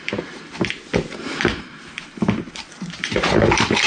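Scattered small clicks and taps of hands working a recoil starter's pull cord and handle, with a denser cluster of knocks about three and a half seconds in.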